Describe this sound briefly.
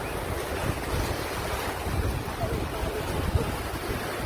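Small waves washing in over a flat sandy beach.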